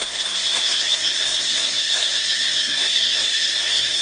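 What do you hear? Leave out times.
Steady, high-pitched insect drone in dry forest, unbroken and even in level.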